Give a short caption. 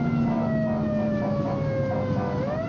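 Fire engine's siren wailing as heard from inside the cab.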